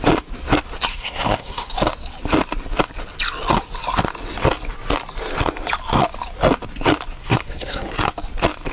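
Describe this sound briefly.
Thin discs of ice bitten and chewed close to a clip-on microphone: a dense run of crisp cracks and crunches.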